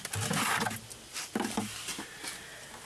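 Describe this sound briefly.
Wooden top of a homemade bucket composting toilet being lifted open and its plastic buckets handled: knocks, wood-on-wood and plastic scraping.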